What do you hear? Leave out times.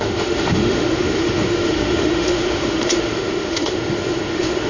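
A steady low hum from a running machine.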